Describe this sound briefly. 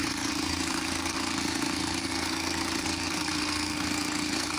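Electric demolition hammer driving a copper earth rod into the ground: fast, continuous hammering that runs without a pause.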